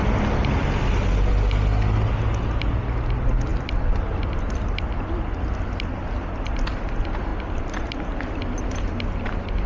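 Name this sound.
truck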